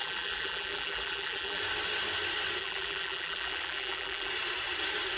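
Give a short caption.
Cylinder boring bar running steadily with an even whir as it cuts the counterbore step for a sleeve in an aluminium jet-ski cylinder.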